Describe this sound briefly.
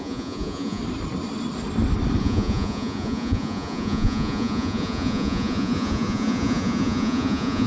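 Air-rescue helicopter's turbine engines starting up on the ground: a whine that rises slowly in pitch and grows steadily louder as the engines spool up and the rotor runs up.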